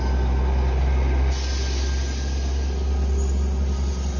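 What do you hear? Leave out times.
Class 159 and 158 diesel multiple units pulling away.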